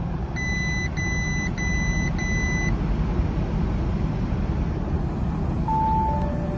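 Bentley Bentayga 4.0-litre petrol V8 idling steadily, heard from inside the cabin. About half a second in, the car's warning chime sounds four times, evenly spaced, as the air suspension fault message shows. Near the end a lower two-note chime, high then low, starts as the 'engine running' warning appears.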